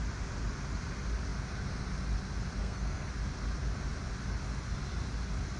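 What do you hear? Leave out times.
Steady wind rumble buffeting the camera microphone, with an even hiss above it.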